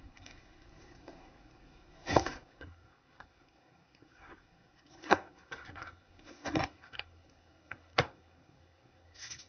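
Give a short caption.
Chef's knife cutting bitter melon on a plastic cutting board: irregularly spaced knocks of the blade on the board.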